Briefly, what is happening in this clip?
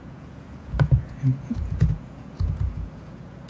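Computer keyboard being typed on: short irregular runs of key clicks with dull thuds, broken by brief pauses.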